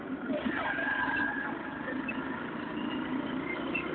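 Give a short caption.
Steady vehicle running noise, a low engine and road hum with faint higher tones drifting over it.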